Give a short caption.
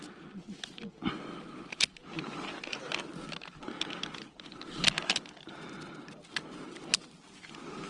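Tree-climbing rope and metal hardware being handled: scattered sharp clicks and clinks of carabiners against a rope descender, over rope and pine-branch rustling.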